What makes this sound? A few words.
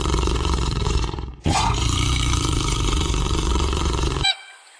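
tiger, flamingo, peacock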